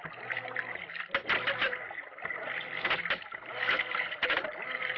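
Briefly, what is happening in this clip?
Wash water churning and sloshing inside a Whirlpool top-load washer without an agitator, with repeated knocks as the swirling water lifts the camera and lets it fall back into the tub.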